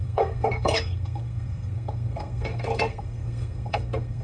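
Steel disc brake mounting bracket clinking and knocking against the rear axle housing flange as it is test-fitted by hand: several sharp metal clicks, the loudest about half a second in. A steady low hum runs underneath.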